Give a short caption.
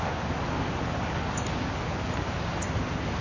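Open-meadow ambience.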